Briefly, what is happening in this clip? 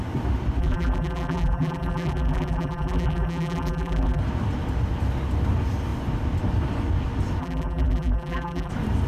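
Running noise inside a Tama Monorail straddle-beam train between stations: a steady low rumble of its rubber tyres on the concrete guideway, with a faint steady hum over it.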